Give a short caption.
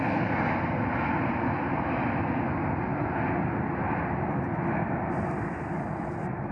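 Airbus A340's four jet engines at takeoff power as the airliner climbs out and moves away, the sound slowly fading and losing its high end.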